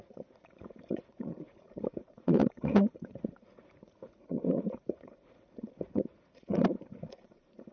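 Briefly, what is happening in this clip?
Muffled underwater gurgling and sloshing, heard through a camera held under the water, with irregular dull knocks and a few louder thumps scattered throughout.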